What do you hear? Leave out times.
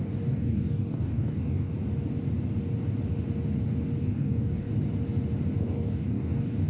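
Airbus A319-100 cabin noise in flight: a steady low rumble of engines and airflow heard from a window seat over the wing, with a constant hum running through it.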